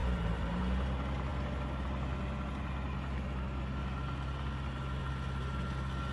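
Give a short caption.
Heavy diesel engine of earthmoving machinery running steadily at low revs.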